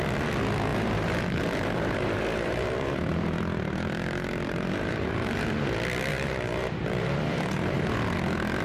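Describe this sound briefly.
Off-road racing ATV engines revving hard, their pitch rising and falling with the throttle.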